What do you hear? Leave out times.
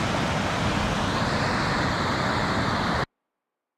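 Whitewater of a river rapid rushing steadily.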